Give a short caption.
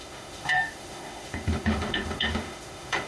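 Kitchen utensils knocking and clinking against pans and dishes.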